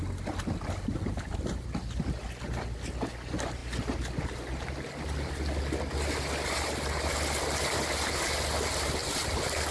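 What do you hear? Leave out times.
Wind buffeting the microphone over water rushing past a moving boat, with a steady low rumble underneath.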